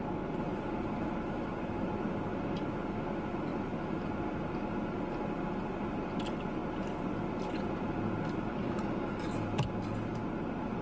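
Steady hum of a parked car running, heard inside the cabin, with a few faint clicks and a sharper click about nine and a half seconds in.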